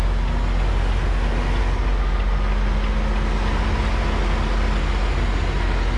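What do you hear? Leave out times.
Semi-truck diesel engine running at low speed while the rig is manoeuvred and backed, heard from inside the cab as a steady low rumble.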